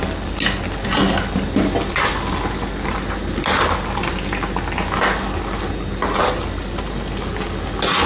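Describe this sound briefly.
Steel spoon stirring and scraping a thick mix of mashed tapioca, chicken masala and egg around an earthenware pot.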